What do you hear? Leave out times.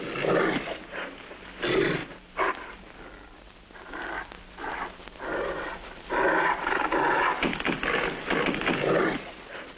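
Dog-like growling and barking from a creature in irregular bursts, with pitch that bends up and down and a couple of quieter pauses.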